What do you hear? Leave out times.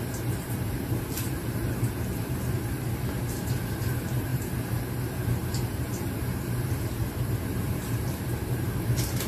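Kitchen faucet running steadily into a sink as greens are rinsed by hand under the stream, with a few faint clicks and a steady low hum beneath.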